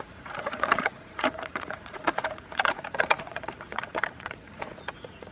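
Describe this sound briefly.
Hands handling a plastic drink bottle and thin bamboo sticks: scattered small clicks and taps with short rustling bursts.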